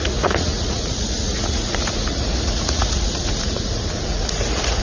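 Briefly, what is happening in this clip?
Weeds rustling and a few sharp snips of hand shears as bush clover stems are cut, over a steady high chirring of insects in the grass and a low, constant rumble.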